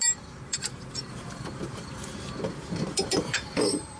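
Metal clicks and clinks of a chrome socket and loose hardware being handled around an exhaust manifold, a few single clicks and then a quick run of knocks and rattles near the end, the loudest of them just before the end.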